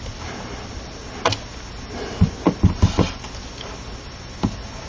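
A clear stamp on an acrylic block knocked down and pressed onto cardstock on a tabletop while stamping leaves: a few light, sharp knocks, several in quick succession near the middle.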